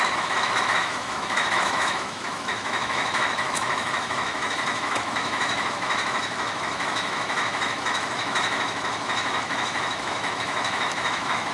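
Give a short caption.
Hino DS90 diesel engine of a KiHa 10-type railcar running just after starting.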